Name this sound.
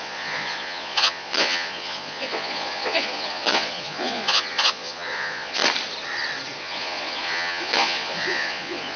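knock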